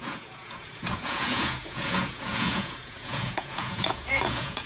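Shredded cabbage being scraped off a bowl into a frying pan with a slotted spatula: rustling swishes, then a run of sharp taps of the spatula against the bowl and pan near the end.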